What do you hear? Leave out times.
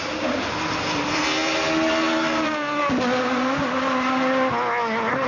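Peugeot 306 Maxi rally car's naturally aspirated four-cylinder engine at full throttle, its pitch climbing and dropping again and again as it shifts through the gears on several passes.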